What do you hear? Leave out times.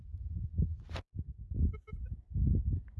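Uneven rustling and handling noise as fingers work soil off a freshly dug coin.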